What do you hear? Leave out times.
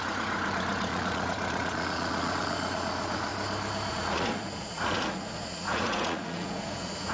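Ford 9000 semi truck's diesel engine idling steadily.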